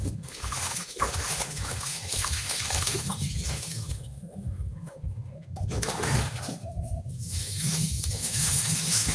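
Water running and splashing into a stainless steel kitchen sink as a pot is washed and rinsed under the tap. It comes in two long spells, starting about half a second in and again just after the middle, with a short lull between.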